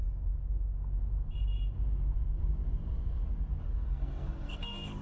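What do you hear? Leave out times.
Steady low rumble of a car driving slowly, heard from inside the cabin.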